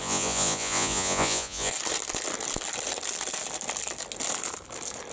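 Clear plastic bag around a plastic model-kit sprue crinkling as it is handled, with a few sharp clicks of plastic parts knocking together.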